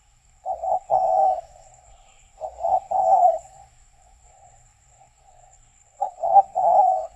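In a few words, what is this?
dove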